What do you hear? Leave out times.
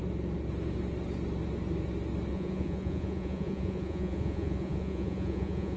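Steady low drone of a semi truck's idling diesel engine heard from inside the cab, even and unchanging.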